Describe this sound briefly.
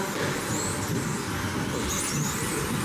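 Electric RC buggies in the 17.5-turn brushless class racing on a carpet off-road track. Their high motor whines rise and fall as they accelerate and slow through the corners, over a steady noisy din.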